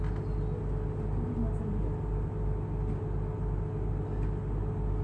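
Excursion boat's engine running steadily, heard on board as a low, even throb with a constant hum. A single sharp click just before the end.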